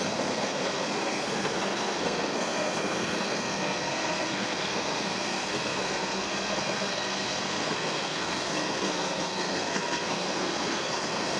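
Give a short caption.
Freight cars of a Union Pacific manifest train rolling past on the rails at a steady, loud level.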